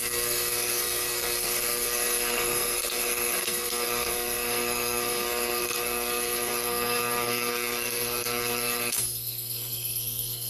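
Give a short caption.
TIG welding arc buzzing as a nut is welded onto a broken exhaust stud to build it up.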